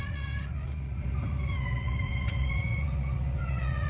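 An off-road wrecker's engine running steadily under long, high-pitched squeals from the tow sling rig as it is worked into place under the buggy. There are three squeals: one fading out early on, a longer one that slides down and then holds, and a rising one starting near the end.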